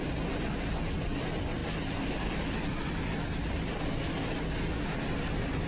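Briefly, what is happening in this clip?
Storm-force wind and heavy rain beating on a car, heard from inside the cabin as a loud, steady rush with a heavy low rumble; the gusts are strong enough to rock the car. A faint steady low hum runs underneath.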